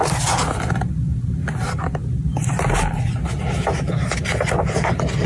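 Pages of a hardcover picture book being riffled and turned by hand: faint paper rustling and light flicks, with a brief louder flutter of pages near the start.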